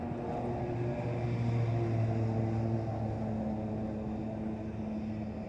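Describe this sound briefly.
Personal watercraft (jet ski) engine revving up as it pulls away.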